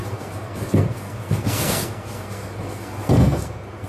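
Large cardboard box being handled as the lamp parts are pulled out of it: three dull thumps, the loudest about three seconds in, with a short rustling scrape of cardboard in between.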